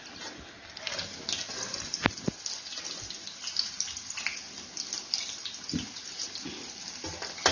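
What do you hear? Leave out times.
Masala-coated chicken pieces deep-frying in hot oil in a metal kadai: a steady bubbling sizzle with crackles. A few sharp clinks, about four, from the perforated metal skimmer as the pieces are turned.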